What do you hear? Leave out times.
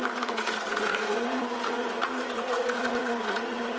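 Sharp EJCP10BJR slow juicer running: a steady motor hum with a slightly wavering pitch, with faint crackling as the auger crushes carrot.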